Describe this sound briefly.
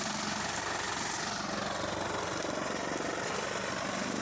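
Chaff cutter (kutti machine) running at full speed, chopping dry straw and blowing the chaff out in a loud, steady mechanical noise.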